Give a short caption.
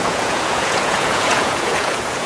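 Sea waves washing onto a sandy beach: a steady surf hiss that swells and fades.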